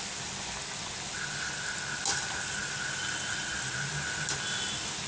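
Chana dal vadas deep-frying in hot oil over a medium flame: a steady sizzle and bubbling, with two light clicks as the wire mesh skimmer turns them in the pan.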